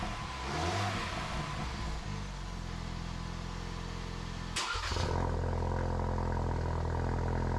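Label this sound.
car exhaust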